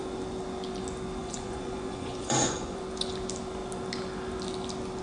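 A fork strikes a plate once, sharp and loud, about two and a half seconds in, followed by a few faint light ticks as it breaks into the flaky fish. A faint steady hum runs underneath.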